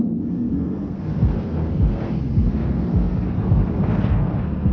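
Sea-Doo GTX 300 Limited jet ski's supercharged three-cylinder Rotax engine running steadily at speed. The hull thuds on the chop about twice a second, with wind on the microphone.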